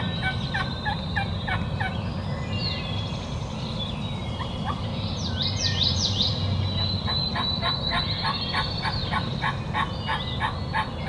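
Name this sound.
turkey call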